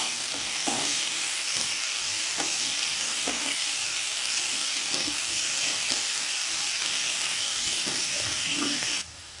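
Onion and tomato masala frying in oil in a nonstick pan, sizzling steadily while a wooden spatula stirs and scrapes it with small knocks against the pan. The sizzle drops away abruptly near the end.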